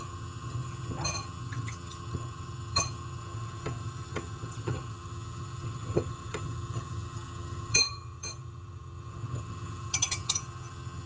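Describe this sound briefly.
Steady electrical hum.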